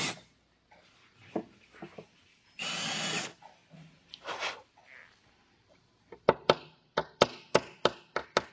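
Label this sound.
drill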